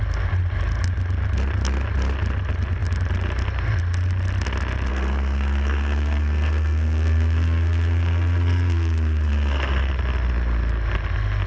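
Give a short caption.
Racing kart engine recorded onboard at race pace.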